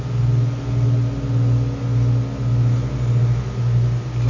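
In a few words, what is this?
hum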